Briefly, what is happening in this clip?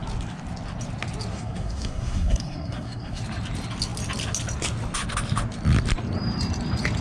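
A small dog's claws ticking on concrete and the handler's footsteps as the leashed dog searches, giving many short clicks over a low steady rumble.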